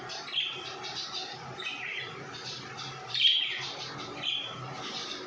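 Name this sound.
finch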